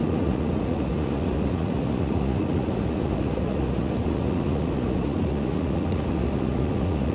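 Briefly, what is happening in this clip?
Cabin noise inside an Airbus A320 on descent for landing: the steady roar of the engines and the airflow over the fuselage.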